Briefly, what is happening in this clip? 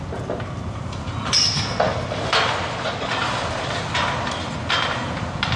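Building demolition work: a steady low rumble of heavy machinery with irregular clanks and knocks.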